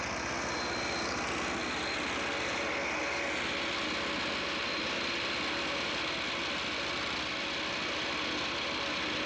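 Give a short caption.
Speeco 212cc single-cylinder four-stroke engine on a go-kart, running steadily and close up, with no revving.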